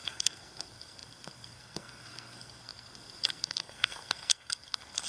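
Handling noise on a handheld camera: irregular small clicks and crackles as fingers shift their grip on the body, over a faint steady low hum.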